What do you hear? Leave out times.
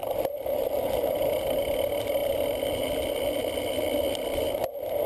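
Wind and riding noise on a racing cyclocross bike's onboard camera: a steady rushing rumble from the bike rolling fast over grass and dirt, broken by a few brief dropouts as it jolts over the ground.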